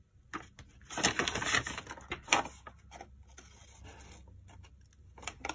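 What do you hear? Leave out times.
Scissors cutting through brown paper in short, irregular snips, with the sheet rustling as it is turned and handled.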